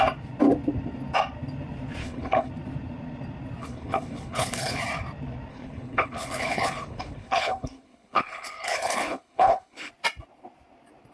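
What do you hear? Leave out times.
Kitchen tap running into a stainless steel sink while cucumbers are washed by hand.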